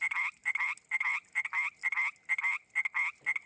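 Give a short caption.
Common tree frog calling.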